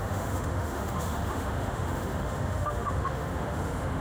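Backyard hens clucking softly while foraging, with three short clucks in quick succession about three seconds in, over a steady low background noise.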